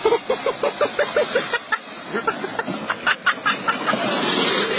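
A person laughing in quick, even bursts, then higher, broken shrieks of laughter. After about four seconds a steady rushing noise takes over.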